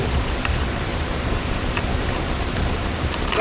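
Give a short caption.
A sheet of paper handled and folded by hand: scattered small crinkles and taps.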